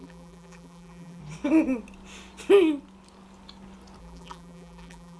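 Close-up chewing and biting of a pretzel-bun chicken sandwich, with faint scattered mouth clicks. About one and a half seconds in come two short vocal sounds a second apart, each falling in pitch.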